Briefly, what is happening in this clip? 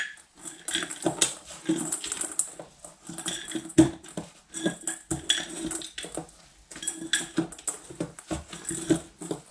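Hands kneading a sticky marzipan and raisin filling in a stainless-steel mixing bowl. There is a busy, irregular run of small knocks, clinks and rubbing against the metal bowl as it shifts on the counter.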